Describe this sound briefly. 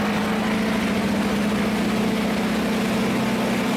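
Cabin sound of a de Havilland Canada DHC-2 Beaver seaplane's Pratt & Whitney R-985 radial engine running on the water.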